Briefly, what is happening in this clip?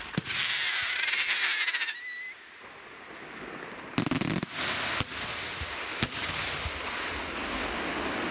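Aerial fireworks display, with sharp shell bangs going off singly and in a quick cluster.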